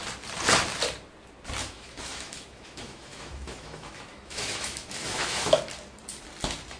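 Foil balloons crinkling and rustling as they are handled, in several short bursts, with a sharp tap about five and a half seconds in.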